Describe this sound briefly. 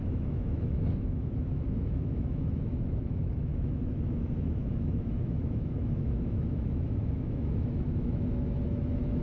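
Car being driven, a steady low rumble of road and engine noise with a constant hum.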